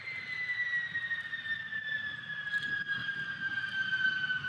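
Jet aircraft engine whine over a low rumble, the high whine slowly falling in pitch.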